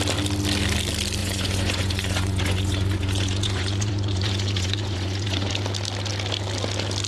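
Greywater gushing steadily from a drain outlet into a trench, over a steady low motor hum.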